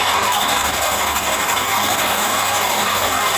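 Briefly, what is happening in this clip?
Torq MB1910 mini lathe switched on with a click.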